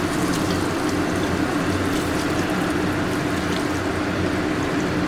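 Beef stock poured from a stainless steel pot through a plastic colander into a pot below: a steady stream of liquid splashing and trickling. A low steady hum runs underneath.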